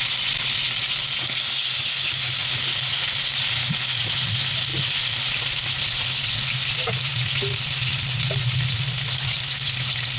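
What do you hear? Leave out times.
Lucban longganisa sausages sizzling in their own rendered fat in a pan: a steady frying hiss with a few small pops.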